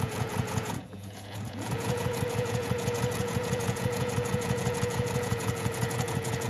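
Electric sewing machine stitching zipper tape to fabric at a steady, slow pace: a rapid regular ticking of needle strokes over a steady motor whine. It stops briefly a little over half a second in, then runs on.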